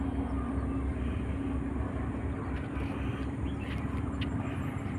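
A steady low hum over even background noise, with a few faint chirps.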